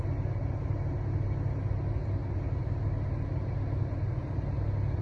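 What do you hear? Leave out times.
Steady low rumble of a car's interior, heard from inside the cabin, even throughout.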